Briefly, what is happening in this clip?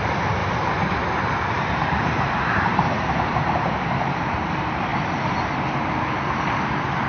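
Distant traffic on a highway bridge, a steady low rumble and hiss with no distinct events.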